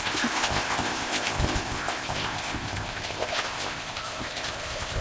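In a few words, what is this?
sea waves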